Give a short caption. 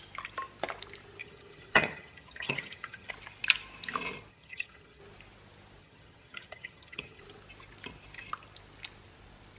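Soup being ladled out of an Instant Pot's stainless steel inner pot into bowls: liquid splashing and dripping, with scattered knocks of a plastic ladle against the pot.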